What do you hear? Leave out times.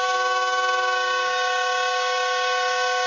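Diesel locomotive air horn sounding its departure signal.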